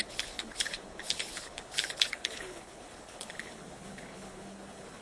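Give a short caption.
Aerosol spray-paint can being shaken.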